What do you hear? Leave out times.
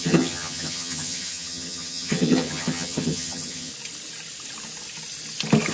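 Tap water running into a stainless steel bowl of cut beef feet being washed by hand.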